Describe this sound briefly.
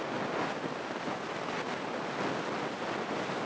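Steady rushing cabin noise of a single-engine Grumman light plane descending on approach with full flaps.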